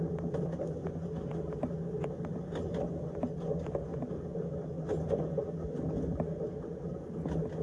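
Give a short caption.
Electric tram running along its narrow-gauge track: a steady low hum from the motors under a constant rumble, with frequent short clicks and clatters from the wheels on the rails.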